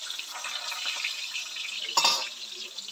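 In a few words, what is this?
frying oil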